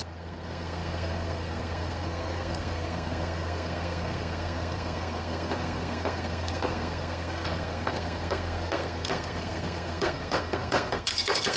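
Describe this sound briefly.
Metal spatulas on a steel rolled-ice-cream cold plate.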